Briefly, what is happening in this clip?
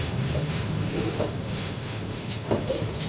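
Whiteboard eraser rubbing across a whiteboard in a series of short, faint wiping strokes as the written working is wiped off.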